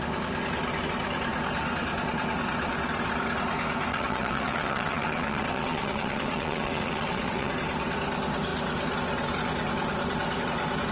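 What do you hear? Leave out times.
Steady drone of a river passenger launch's diesel engine heard from on board, with an even rushing hiss of water and wind over it.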